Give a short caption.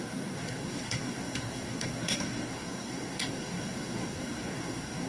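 Small, sharp clicks of a tiny metal C-clip being pushed off a plastic rear sight on a rifle barrel: about six scattered clicks.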